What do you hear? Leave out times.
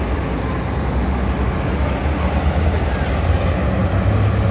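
Street traffic.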